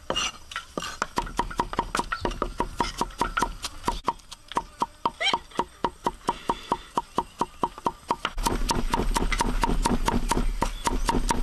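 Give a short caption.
Knife chopping on a wooden cutting board.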